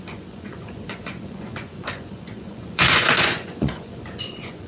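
Small plastic clicks and taps of Lego pieces and minifigures being handled on a model, with a louder half-second burst of handling noise about three seconds in and a shorter one just after.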